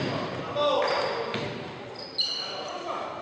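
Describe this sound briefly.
Futsal play in an echoing sports hall: players shouting to each other and the ball being kicked and bouncing on the wooden floor.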